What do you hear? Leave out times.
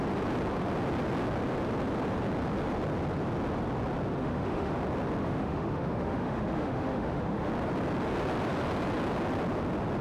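Loud, steady in-flight rush picked up by an action camera riding on an EasyStar RC model plane, made by airflow over the airframe and camera.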